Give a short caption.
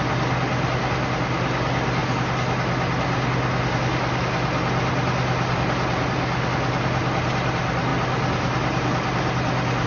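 A vehicle engine running at a steady idle, a low even drone with a faint steady high whine over it.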